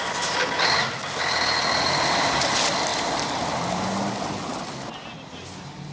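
Car engine running loudly as the car pulls away, fading near the end.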